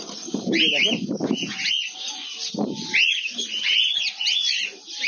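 A colony of cockatiels calling repeatedly: many short, arched chirps that overlap one another.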